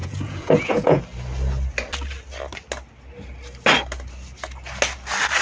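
GM12F carburettor body set down on a bench with two sharp knocks, followed by a few light clicks and a short rustle of a work glove being handled.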